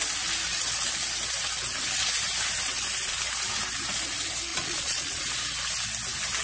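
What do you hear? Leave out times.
Boiled fenugreek leaves and potato cubes sizzling in hot oil in a non-stick pan as they are stirred with a wooden spatula: a steady hiss.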